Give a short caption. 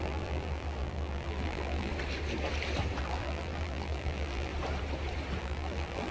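Calm seawater lapping and washing against concrete breakwater tetrapods, a steady low wash that swells a little now and then.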